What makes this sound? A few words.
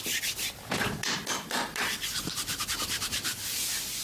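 hand rubbing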